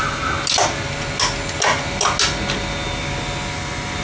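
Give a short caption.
A ratchet socket wrench being worked on engine bolts: sharp metallic clicks and clinks, about a dozen, irregularly spaced, some in quick pairs, over a faint steady hum.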